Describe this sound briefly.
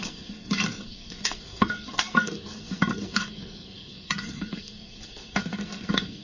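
Lit charcoal briquettes clinking as they are tipped from a metal chimney starter and set one by one on the lid of a cast-iron Dutch oven, knocking against the iron and against each other.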